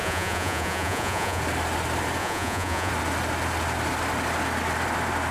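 Light aircraft piston engine idling: a steady low hum.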